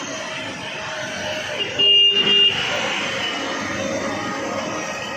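Steady road traffic running, with a vehicle horn sounding briefly, for under a second, about two seconds in.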